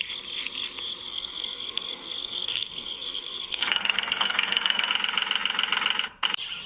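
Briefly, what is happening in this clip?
A steady high-pitched chirring background.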